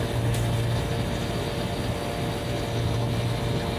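Steady engine-like machine noise, with a low hum that swells and fades every couple of seconds.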